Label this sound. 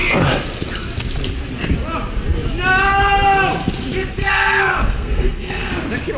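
airsoft rifle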